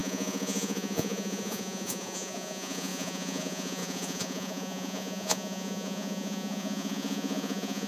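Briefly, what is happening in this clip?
A washing machine running, a steady mechanical hum. A few short, sharp clicks stand out above it.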